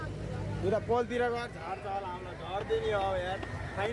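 Riders shouting and exclaiming 'oh' in excitement and fright inside a moving fairground ride cabin, over a steady low rumble.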